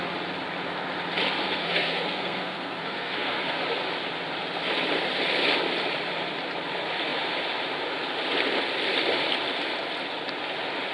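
Steady rushing outdoor noise of wind and water at the water's edge, swelling and easing every few seconds. No distinct engine note from the passing freighters stands out.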